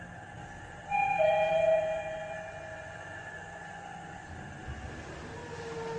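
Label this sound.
elevator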